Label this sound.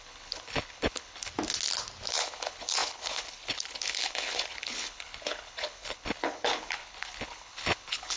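plastic wrap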